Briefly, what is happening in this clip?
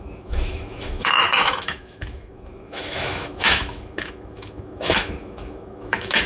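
Kitchen knife slicing an eggplant into rounds on a plastic cutting board.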